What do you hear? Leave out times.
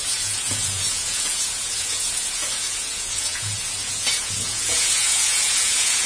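Chopped tomatoes frying in hot oil with onion and garlic.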